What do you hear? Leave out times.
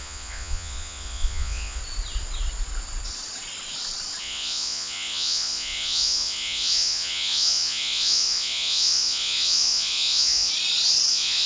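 Forest insects shrilling steadily at a high pitch.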